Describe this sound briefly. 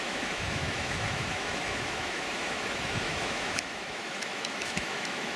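Steady rush of running stream water, with a few faint clicks.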